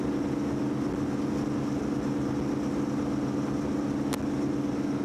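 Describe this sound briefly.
Motorboat engine running at a steady speed, an even drone with no change in pitch.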